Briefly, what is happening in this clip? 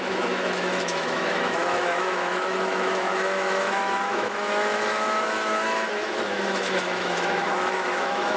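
Cabin sound of a Spec Miata's (Mazda MX-5 Miata) four-cylinder engine running hard under race load.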